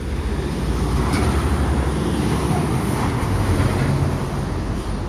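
City bus driving past close by, its engine rumble and tyre noise building about a second in and easing slightly near the end.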